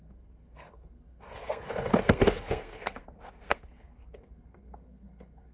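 Cardboard snack box and its paper insert being handled: a stretch of rustling and crinkling with small clicks, loudest about one and a half seconds in, then a few light taps and more rustling near the end.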